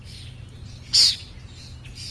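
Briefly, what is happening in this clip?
European starlings at a ground feeding spot, calling with many short high chirps.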